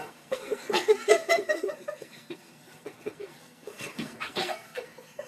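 A child giggling and laughing in short bouts, with a sharp knock right at the start.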